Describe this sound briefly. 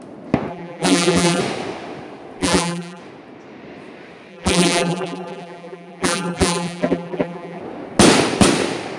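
Fireworks going off in a display.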